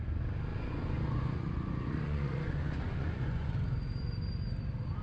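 Busy street traffic dominated by auto-rickshaw engines running and passing, a steady low rumble with faint voices in the background. A brief thin high tone sounds near the end.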